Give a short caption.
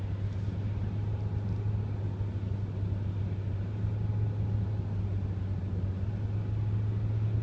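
Steady low rumble of a car driving along a highway, heard from inside the cabin: engine and road noise.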